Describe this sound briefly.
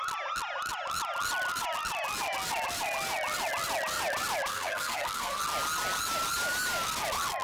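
Several police motorcycle sirens sounding at once, slow rising-and-falling wails overlapping a fast repeating yelp.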